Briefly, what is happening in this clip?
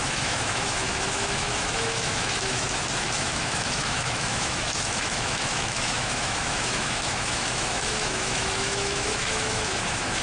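Steady rain on an iron roof, with many separate drops ticking.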